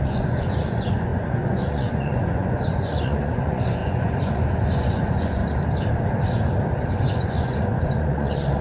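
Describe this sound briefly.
Small birds chirping and trilling faintly outdoors in short, irregular bursts, over a steady low background rumble.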